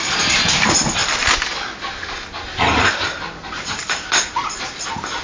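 Pit bull tugging on a toy in a game of tug-of-war, making dog noises with scuffling, and a short sharp snap a little past the middle.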